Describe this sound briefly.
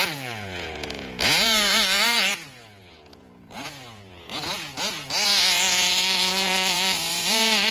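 The two-stroke gas engine of a Taylor RC 71 Supreme large-scale RC buggy, fitted with an expansion-chamber exhaust, revving in many short bursts of throttle as it is driven. The pitch climbs and drops with each burst.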